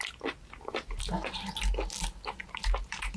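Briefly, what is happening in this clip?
Close-miked chewing of raw webfoot octopus (jjukkumi).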